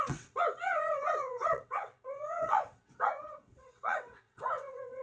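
Puppy-like whimpering and yipping: a string of short, high, wavering whines, about one every half second, with a longer held whine near the end.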